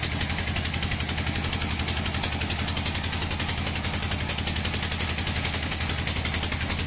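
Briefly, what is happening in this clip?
Log band sawmill running, its band saw blade cutting lengthwise through a teak log: a steady machine hum under the noise of the cut.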